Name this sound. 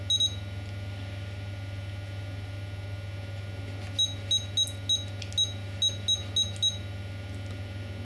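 transmitter beep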